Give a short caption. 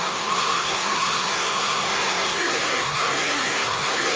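Homelite XL Automatic two-stroke chainsaw running on its test run after reassembly. The throttle is blipped in several bursts so the revs climb and fall.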